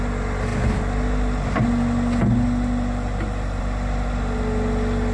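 Bobcat T66 compact track loader's diesel engine running steadily while the loader works its bucket, with a held tone that comes and goes and three short knocks between about a half and two and a half seconds in.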